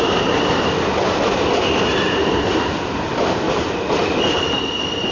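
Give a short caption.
A New York City Subway train pulling into the station.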